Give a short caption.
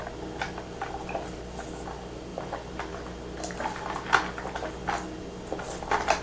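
A person eating crab close to the microphone: quiet chewing and lip smacking with scattered small clicks.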